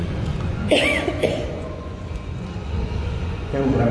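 A person coughing: a sudden loud burst about a second in, with a second short one half a second later. Voices pick up near the end.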